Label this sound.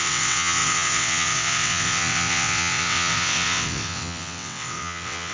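street traffic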